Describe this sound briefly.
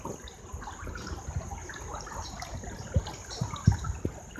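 Shallow stream trickling over stones.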